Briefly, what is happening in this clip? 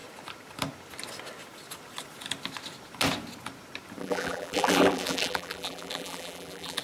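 Small hard-plastic clicks, taps and knocks as chainsaw housing parts, the stop switch and choke pieces are handled and pressed into place, irregularly spaced.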